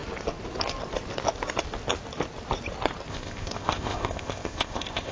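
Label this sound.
chewing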